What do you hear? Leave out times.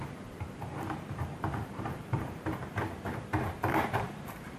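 Small irregular clicks and taps of a precision screwdriver working screws out of a laptop's metal chassis, with a few sharper clusters of clicks later on.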